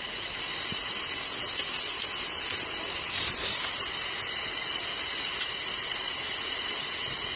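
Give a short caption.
Gas welding torch flame hissing steadily as aluminium filler rod is melted into an aluminium motorcycle engine block, with a few brief clicks.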